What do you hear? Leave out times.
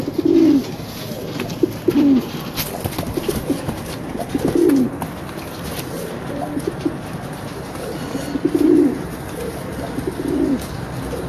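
Domestic pigeons cooing.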